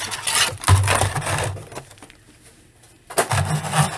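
A clear plastic blister tray being handled and slid out of a cardboard toy package: irregular crinkling and scraping of thin plastic against card, a pause of about a second, then more plastic handling with low knocks as the tray is set down on the table.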